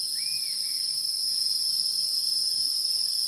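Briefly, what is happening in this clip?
Insects droning steadily at a high pitch without a break, with a few short chirps over them.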